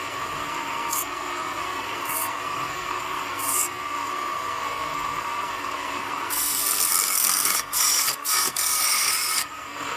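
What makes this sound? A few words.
wood lathe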